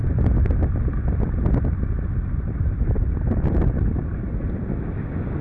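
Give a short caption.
Rushing airflow buffeting the microphone of a wing-mounted action camera on a hang glider in flight.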